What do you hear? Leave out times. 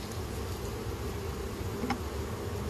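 Honeybees humming steadily around an open hive.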